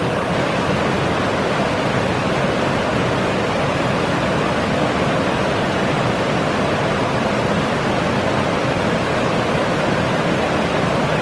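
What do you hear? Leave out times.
Small mountain creek cascading over stepped rock ledges: a steady, loud rush of white water.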